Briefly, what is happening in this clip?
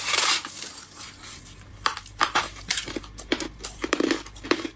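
Freezer frost being bitten and chewed close to the microphone.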